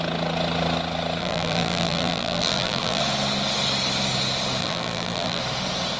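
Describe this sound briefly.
Light helicopter running on the helipad.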